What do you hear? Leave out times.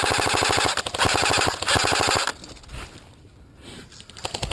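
AK-pattern airsoft rifle firing full-auto bursts of suppression fire.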